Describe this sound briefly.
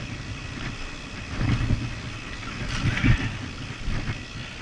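Mountain bike ridden fast over a dirt singletrack: a rumbling ride noise with rattling clicks, and heavy thumps as the bike goes over bumps.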